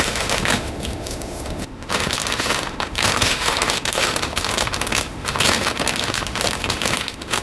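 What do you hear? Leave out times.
Dry crackling and crinkling in irregular bursts.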